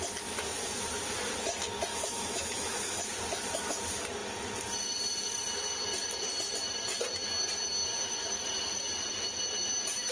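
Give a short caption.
Selective conformal coating machine at work: a steady mechanical and air noise with a faint steady tone.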